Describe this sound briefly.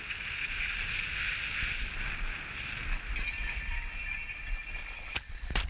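Water rushing down an enclosed water-slide tube, with the rider sliding on it: a steady echoing hiss over a low rumble.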